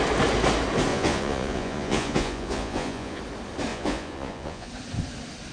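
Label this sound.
diesel railcar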